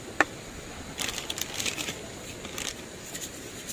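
Small plastic food container being handled: a sharp click of its lid about half a second in, then about two seconds of light crinkling and rattling.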